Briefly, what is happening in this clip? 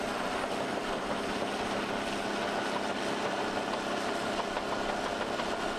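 Heavy earthmoving machine's diesel engine running steadily.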